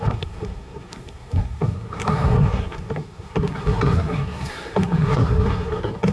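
Small outboard motor on an aluminium jon boat being pull-started: several pulls of the recoil cord with knocks against the hull. The engine catches near the end and revs up.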